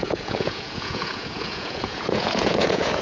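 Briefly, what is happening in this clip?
Water from a solar-powered pump's outlet pipe gushing and splashing steadily into a salt pan, the sign that the pump is running and delivering.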